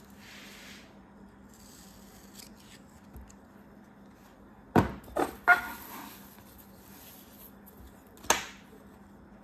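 Kinetic sand being handled with a faint soft rustle, then plastic sand-castle molds knocking against the table: three sharp knocks in quick succession about four and a half seconds in, and one more about three seconds later.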